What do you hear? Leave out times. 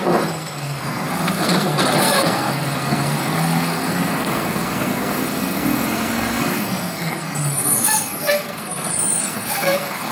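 Amrep automated side-loader garbage truck working its arm: the engine revs up and down several times to drive the lift, with repeated loud knocks and bangs as plastic wheeled carts are gripped, tipped into the hopper and set back down.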